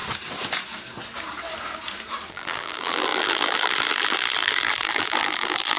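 Wet concrete poured from a bucket into a footing form: a loud, gritty rushing that starts about three and a half seconds in and lasts a few seconds.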